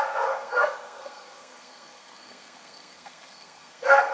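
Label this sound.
dog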